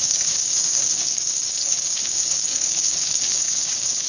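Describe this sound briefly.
Hot oil in a frying pan sizzling steadily around breaded cutlets as they shallow-fry: a dense, even hiss with fine crackling.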